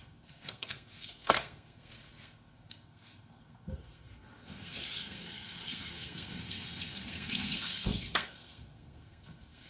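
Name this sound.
water tap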